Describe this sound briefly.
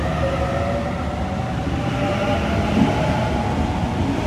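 A Sydney Trains double-deck electric train running past at close range, with the rumble of its wheels on the rails.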